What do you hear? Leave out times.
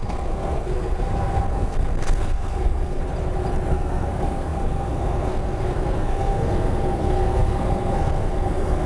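Semi truck's diesel engine and road noise heard from inside the cab at highway speed: a steady low rumble with a faint constant hum.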